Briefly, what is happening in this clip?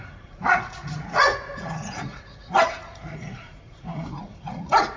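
A dog barking: six short, sharp barks at uneven gaps, the last three the loudest.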